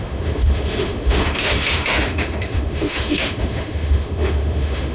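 Handling noise: a few soft rubbing and scraping sounds, the clearest in the middle, as the rifle is moved about.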